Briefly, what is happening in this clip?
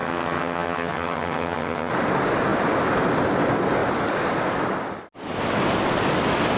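Sea surf on a beach.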